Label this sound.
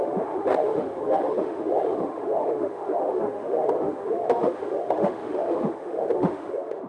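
heartbeat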